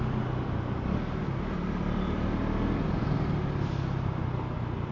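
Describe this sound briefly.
KTM Duke 200's single-cylinder engine running as the motorcycle is ridden, its note rising and falling slightly, under a steady rush of wind and road noise.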